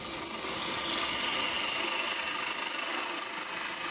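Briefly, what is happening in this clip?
Lathe gouge cutting into a spinning blank of green fir wood: a steady hiss of shavings peeling off, with the lathe running underneath.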